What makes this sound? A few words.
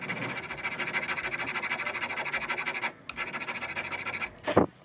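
wood rasp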